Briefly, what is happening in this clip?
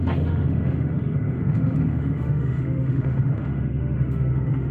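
Inside a moving car: a steady low hum of the engine and tyres on the road.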